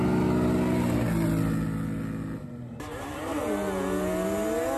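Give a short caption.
ATV engines running hard as quads ride along the road.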